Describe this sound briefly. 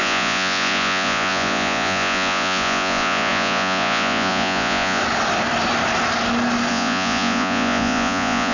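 Eurocopter AS365 Dauphin helicopter's turbine engines running on the ground with the rotor turning, giving a high steady whine over a loud rushing noise.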